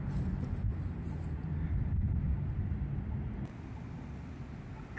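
Steady low outdoor rumble with a low hum, and a few soft thumps in the first half.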